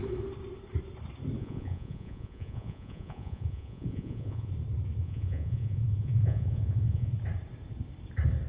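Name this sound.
thuds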